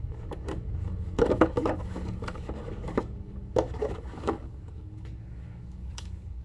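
Cardboard box and its moulded tray insert being handled, rustling and clacking in a few short bursts, the loudest about one and a half seconds in.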